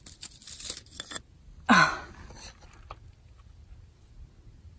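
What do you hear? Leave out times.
Dry twigs and debris of a pack rat nest rustling and crunching as a hand sifts through them and lifts out a pottery sherd.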